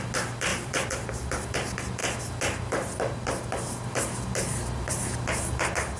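Chalk writing on a chalkboard: a steady run of sharp taps and short scratches as the strokes are drawn, about two to three taps a second.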